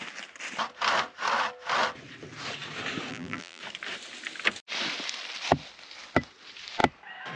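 Hand saw cutting wood in a run of quick back-and-forth strokes, then three sharp wooden knocks about two-thirds of a second apart near the end.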